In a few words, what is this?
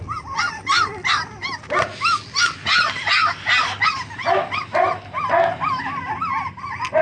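puppy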